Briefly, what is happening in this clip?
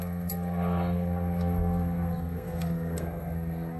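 A steady low mechanical hum.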